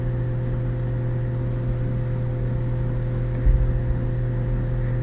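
Steady low electrical hum with faint hiss from the recording setup, with a soft low bump about two-thirds of the way through.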